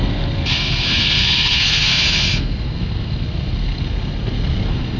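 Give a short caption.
Snowboards sliding down a plastic-matted kicker ramp.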